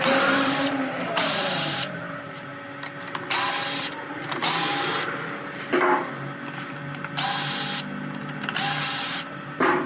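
Cordless drill/driver backing screws out of the blower motor's plastic housing, running in about six short bursts of roughly half a second each, with a couple of sharp clicks between them.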